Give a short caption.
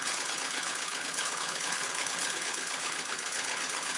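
Singer 66 red eye treadle sewing machine running steadily, stitching through a quilt during free-motion quilting, with a fast, even clatter.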